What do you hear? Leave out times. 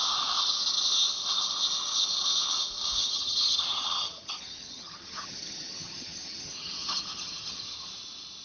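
Implant drill in a surgical contra-angle handpiece cutting the implant osteotomy in lower molar bone under saline irrigation and suction, making a steady hissing noise.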